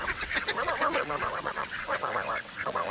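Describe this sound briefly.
A flock of domestic ducks quacking, many calls overlapping in quick clusters.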